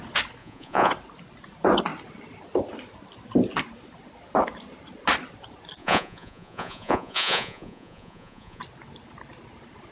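Footsteps on a tile floor, about one step a little under every second, with a louder, longer scuff about seven seconds in before the steps stop.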